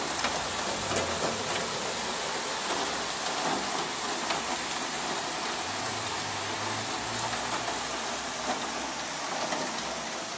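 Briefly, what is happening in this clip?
Steady heavy rain falling outside an open window, with scattered drops tapping on nearby surfaces.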